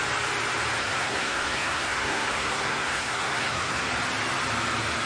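A steady hiss with a faint low hum underneath, unchanging throughout.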